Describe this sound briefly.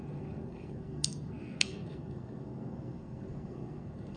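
Four light, sharp metallic clicks of small open-end wrenches being fitted and shifted on a brake hose's hex flare nut.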